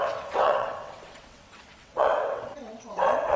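A dog barking four times: two barks in quick succession, a pause, then two more.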